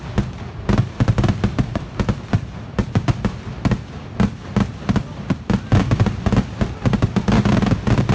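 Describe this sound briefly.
A ground-level fireworks display: firecrackers bang in a rapid, unbroken crackling string.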